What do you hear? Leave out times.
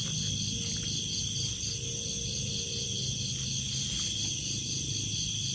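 Night chorus of crickets and other insects, a steady trilling at several high pitches, one of them pulsing rapidly.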